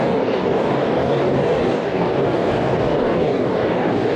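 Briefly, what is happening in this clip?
Train passing over the steel-girder railway bridge overhead.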